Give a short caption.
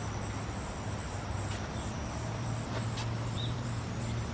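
Steady high chirring of insects over a faint background hiss, with a few light clicks.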